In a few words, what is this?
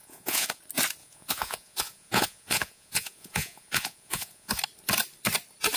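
chopping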